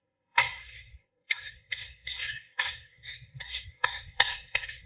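A metal spoon scraping and stirring around a stainless-steel frying pan of hot oil, in short strokes about two or three a second. It starts with one sharp clank of metal on metal about half a second in, the loudest sound.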